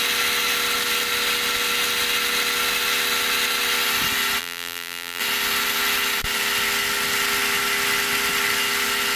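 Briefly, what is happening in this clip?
Small milling machine's end mill cutting a 6000-series aluminium (dural) block: the motor and spindle run with a steady whine over a constant cutting noise.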